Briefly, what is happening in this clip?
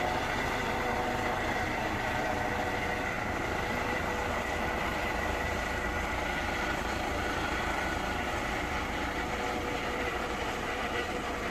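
Medical helicopter lifting off and climbing away: loud, steady turbine whine over rotor noise.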